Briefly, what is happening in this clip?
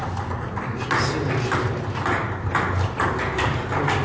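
Table-tennis rally: a celluloid or plastic ball clicking back and forth off the rubber bats and the table, many quick sharp knocks one after another.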